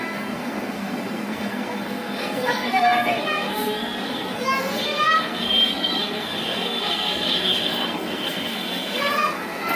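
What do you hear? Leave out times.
Children's voices in the background, calling and chattering in short bursts.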